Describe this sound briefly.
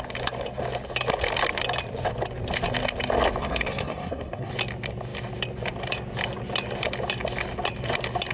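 Hang glider's aluminium control frame and base-bar wheels rattling and knocking irregularly as the glider is moved over bumpy grass. A steady engine hum runs underneath.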